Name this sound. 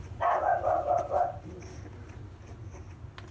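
puppy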